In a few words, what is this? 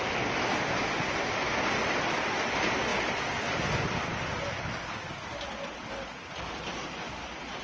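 rain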